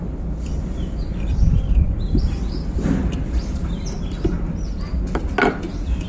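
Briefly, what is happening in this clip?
Small birds chirping repeatedly in the background over faint scraping of a knife cutting through ripe papaya slices on a steel plate.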